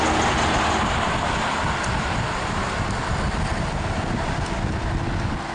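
Wind buffeting the microphone of a camera carried on a moving bicycle: a steady, loud rumbling rush.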